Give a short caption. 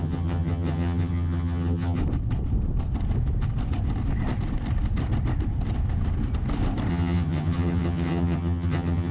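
Steady rumble of road traffic and wind heard while cycling alongside a busy road.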